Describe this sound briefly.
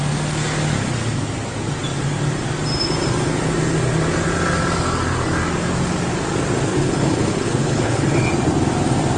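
Street traffic of motor scooters and cars running past, with a steady engine hum underneath.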